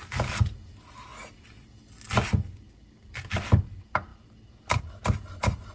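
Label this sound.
knife chopping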